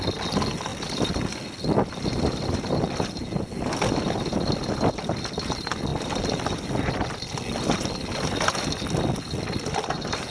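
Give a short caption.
Downhill mountain bike rattling and knocking continuously as it rolls fast over a rough dirt trail, tyres on dirt with frequent short knocks from the bike over bumps.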